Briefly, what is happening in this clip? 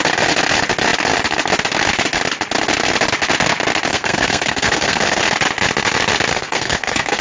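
A 16,000-firecracker string burning down, its crackers going off in a continuous, rapid crackle of bangs with no break.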